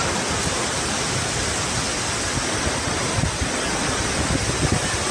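Steady roar of torrential, wind-driven rain and storm wind, with a few brief low thumps of gusts buffeting the microphone.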